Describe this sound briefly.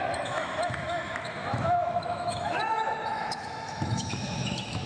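Live game sound of basketball play in an indoor gymnasium: a basketball bouncing on the hardwood floor amid indistinct players' voices calling out.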